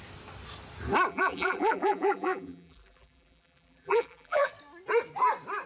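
A dog barking: a quick run of about eight barks, a short pause, then another run of barks.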